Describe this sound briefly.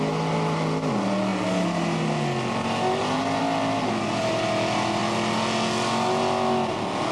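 Drag race car's engine revved hard and held during a burnout, over the hiss of spinning tyres.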